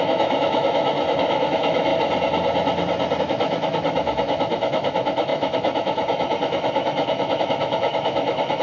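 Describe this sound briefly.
MyLocoSound Premium steam sound card in a large-scale model steam locomotive, playing a rapid steady chuff through the loco's speaker as its wheels turn on rollers.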